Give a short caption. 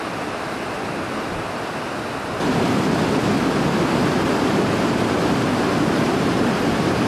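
Rushing water of a mill stream pouring over rocks below a watermill's pond: a steady rush with no tones.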